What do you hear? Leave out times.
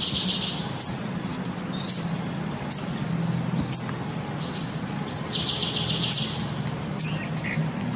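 Birdsong.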